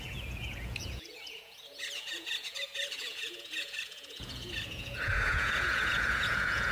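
Background nature sound of many birds chirping and calling. A steady hiss comes in about four and a half seconds in.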